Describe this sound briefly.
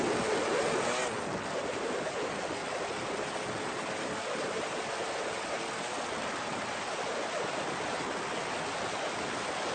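Wind rushing over the handlebar camera's microphone on a Suzuki Raider 150 motorcycle under hard acceleration at high speed, a steady noise that buries the engine.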